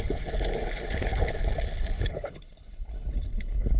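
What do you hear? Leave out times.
Sea water sloshing and gurgling around a camera in the water, a dense, muffled wash.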